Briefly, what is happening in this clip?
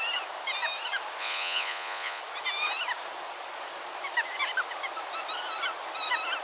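Many wetland birds calling at once.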